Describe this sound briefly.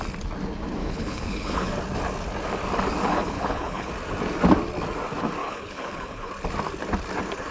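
Propain Hugene enduro mountain bike riding down a rough singletrack.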